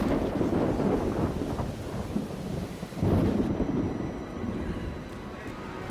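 Thunderclap over steady rain: a sharp crack that rolls into a rumble, then a second heavy clap about three seconds in, with the rain hissing on.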